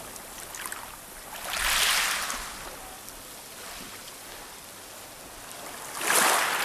Soundscapes > Nature
Gentle waves with pebbles moving
Gentle waves lapping on shore. Small pebbles are moving as the waves die out on the beach.
sea, gentle, waves, shifting